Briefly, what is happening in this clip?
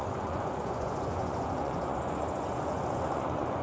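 Level-crossing warning bell (classic mechanical bell on AŽD 71 crossing lights) ringing over the rumble of a train on the line, which grows steadily louder.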